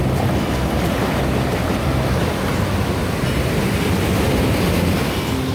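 Ocean surf breaking and washing up a sandy shore in a steady rush of water.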